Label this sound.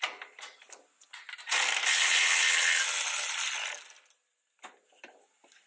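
power tool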